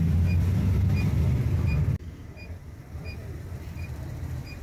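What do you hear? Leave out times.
Low rumble of a coach bus heard from inside the passenger cabin, with a faint short high beep repeating at a steady quick pace.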